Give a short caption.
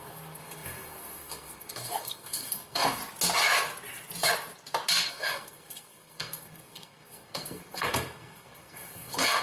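A utensil scraping, knocking and clinking inside a cooking pot as roasted potatoes and carrots are scooped out, in irregular clusters of taps and scrapes.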